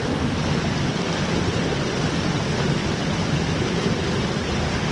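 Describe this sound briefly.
Steady, loud rush of river water tumbling over a shallow rocky riffle close by.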